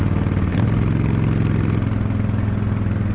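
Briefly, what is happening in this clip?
2024 Harley-Davidson Street Bob 114's Milwaukee-Eight V-twin running under way through a Cobra Neighbor Hater slip-on exhaust. The engine holds a steady note for much of the time.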